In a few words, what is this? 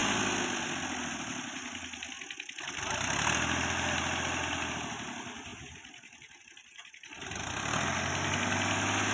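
tractor engine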